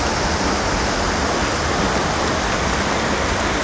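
Steady rushing noise of the distant Seljalandsfoss waterfall, with wind rumbling on the microphone.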